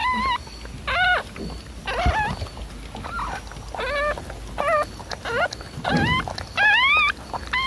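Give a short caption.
Newborn puppies squeaking.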